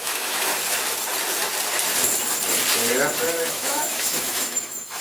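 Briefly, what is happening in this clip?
Latex twisting balloons rubbing and squeaking as they are handled and twisted together.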